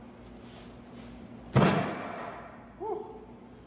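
A heavy weighted vest dropped onto a hard surface: one loud thud a little under two seconds in.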